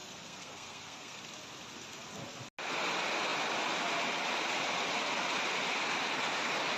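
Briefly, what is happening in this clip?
Heavy rain and hail pelting down in a storm, a steady hiss of drops on the ground.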